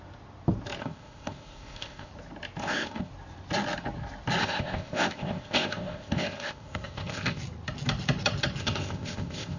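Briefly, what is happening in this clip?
Hands working plastic and rubber intake parts on a bench: irregular clicks, knocks and rubbing as the idle control valve, hoses and bracket are handled and fitted.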